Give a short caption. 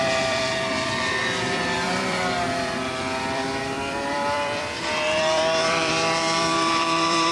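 Two-stroke Evo 35 engine of a Hangar 9 P-47 radio-control model plane at full throttle.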